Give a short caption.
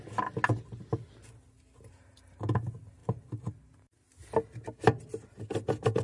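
Plastic washing-machine float and coupler being pushed and turned by hand onto the agitator shaft, giving irregular clicks, knocks and scraping as the parts seat.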